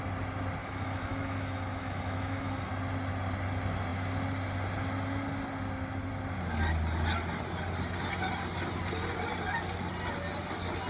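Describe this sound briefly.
New Holland E305 crawler excavator running, its diesel engine and hydraulics working steadily, with the engine note changing under load a few times.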